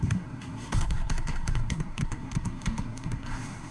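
Computer keyboard typing: an irregular run of key clicks, several a second, the loudest about a second in.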